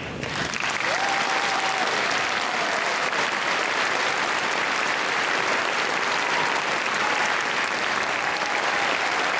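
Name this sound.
applause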